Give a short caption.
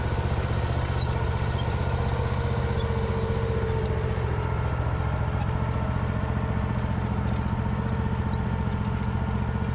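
1953 Ransomes MG6 crawler's 0.6-litre single-cylinder petrol engine running steadily under load, pulling a single-furrow trailed plough, with a steady high whine over the engine note.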